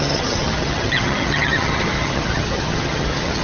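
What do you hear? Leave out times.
European bee-eaters giving short, rolling calls.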